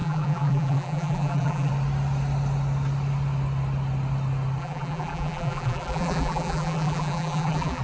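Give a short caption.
Infiniti Q50's engine and exhaust drone heard from inside the cabin while driving in traffic. The low note rises and falls several times as the automatic gearbox shifts and the car speeds up and slows, over steady road noise.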